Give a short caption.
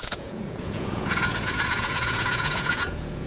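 Stick-welding arc tacking thin square steel tube. A few short crackles come as the arc is struck.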